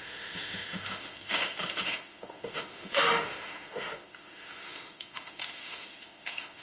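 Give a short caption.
Metal knife and fork cutting a Nutella-covered waffle on a wooden cutting board: scattered scrapes and clinks.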